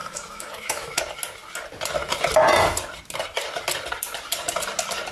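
A spoon stirring liquid batter of eggs, sugar and melted butter in a plastic bowl, with many light clicks and scrapes against the bowl. There is one louder knock about two and a half seconds in.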